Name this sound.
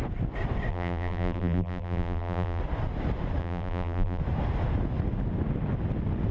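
wind noise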